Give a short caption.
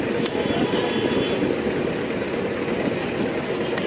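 Kitchen knife chopping fresh coriander on a wooden board.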